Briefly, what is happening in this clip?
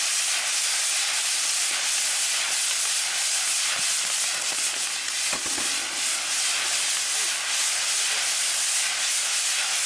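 Maltese ground-firework wheel spinning, its gerbs burning with a loud, steady, high hiss that pulses quickly in and out as the wheel turns.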